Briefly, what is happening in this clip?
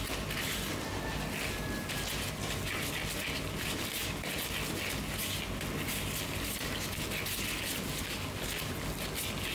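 Gloved hands kneading and pulling apart soft, sticky kkwabaegi dough on an aluminium tray: a run of irregular sticky clicks and slaps.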